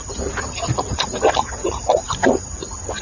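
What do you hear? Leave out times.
Insects chirring steadily in two high, unbroken tones, with close-up clicks and wet smacks of chewing and lip-smacking as gelatinous boiled cow skin is eaten.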